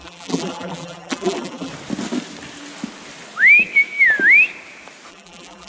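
Stall scraper knocking and scraping over the cubicle bedding a few times, then, about three and a half seconds in, a loud short whistle by a person that rises, dips and rises again, as a cow is being moved along.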